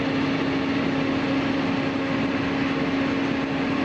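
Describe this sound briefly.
John Deere 4830 self-propelled sprayer running steadily, heard from inside its cab: a constant hum over an even rush of engine and machine noise.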